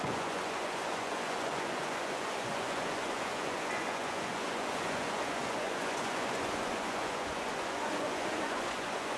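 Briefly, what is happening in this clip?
Fast-flowing river water rushing steadily through the arches of a bridge.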